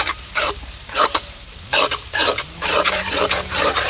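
Metal spatula scraping and stirring sliced onions in a black iron wok, in quick irregular strokes, with the onions frying in the oil.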